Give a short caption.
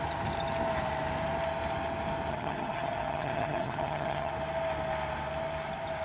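Kubota farm tractor's diesel engine running under load while its rear-mounted rotary tiller churns the soil, with a steady high whine over the engine.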